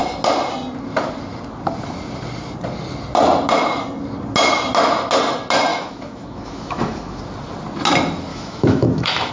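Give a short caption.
A mallet tapping a cast-iron brake drum onto its hub: a dozen or so sharp knocks in short runs with pauses between. The drum is hanging up on the new brake shoes because of the wear lip on its inner edge.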